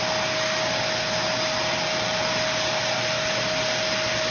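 Vacuum cleaner running steadily: a constant motor whine over a hiss of rushing air.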